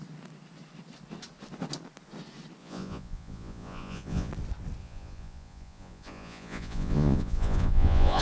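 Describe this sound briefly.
Handling noise from a hand-held camera: scattered small clicks and knocks.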